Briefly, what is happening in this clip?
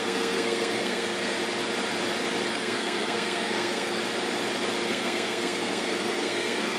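Laser cutter running as it cuts half-inch birch: a steady machine hum and rush of air.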